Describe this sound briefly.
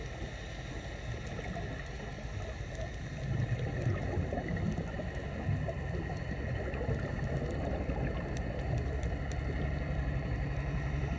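Underwater sound on a scuba dive.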